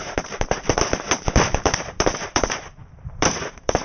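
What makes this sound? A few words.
rifle fire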